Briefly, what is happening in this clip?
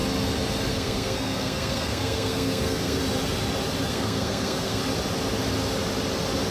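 Airbus A320-family airliner's turbofan engines running at idle on the taxiway: a steady jet hiss with a constant whine.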